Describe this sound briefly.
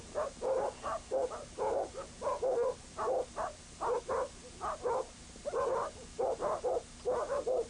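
A yard of sled dogs barking and yelping all at once, a dense, unbroken chorus of many overlapping voices.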